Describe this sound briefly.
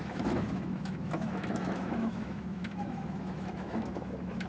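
Jeep engine running steadily at low revs while the Jeep crawls down a rutted dirt trail, heard from inside the open cab.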